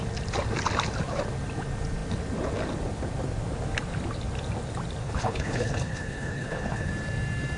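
Water splashing and sloshing as people wade and work in shallow water, over a steady low rumble. A thin steady tone sounds for about two seconds near the end.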